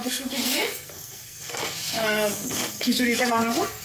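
A woman speaking in short phrases, with a pause of about a second in the middle.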